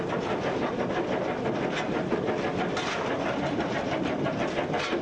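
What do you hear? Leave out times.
Steam locomotive working hard, heard from inside the cab: loud, continuous exhaust beats in quick succession mixed with the rattle and clatter of the footplate, with no let-up.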